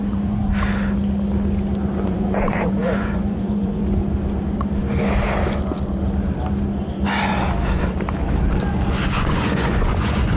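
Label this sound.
handling noise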